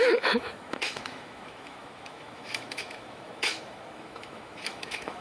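A short loud yell just after the start, then several sharp clicks of a BB gun being fired, spaced irregularly about a second or so apart, two of them stronger than the rest.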